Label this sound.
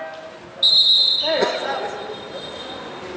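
whistle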